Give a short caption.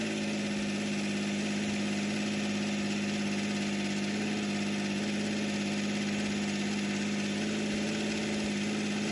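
PhilTech V12, a 108 cc liquid-cooled two-stroke glow-plug model aircraft engine, running at idle just after firing up, turning a four-blade propeller.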